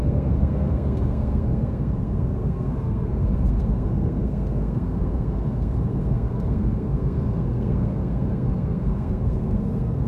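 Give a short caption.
Car interior noise: quiet while the car is stopped.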